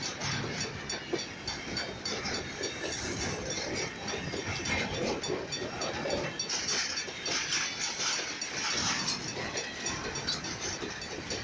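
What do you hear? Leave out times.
Long freight train of empty grain hopper wagons rolling past close by, steel wheels clattering on the rails. It gets louder and sharper.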